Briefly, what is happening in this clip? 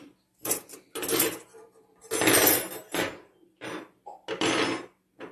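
Hand mixer's hard plastic body and steel wire beaters being handled on a table: an irregular run of short knocks, clicks and clatters.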